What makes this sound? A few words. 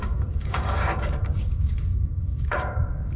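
socket wrench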